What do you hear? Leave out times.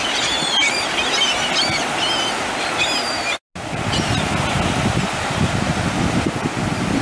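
Sea waves and surf washing steadily.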